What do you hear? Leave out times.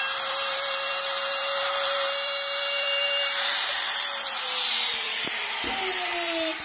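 Makita 3709 trim router running at full speed with a steady high whine, its bit cutting a rabbet of about 2 mm into the edge of a pine board.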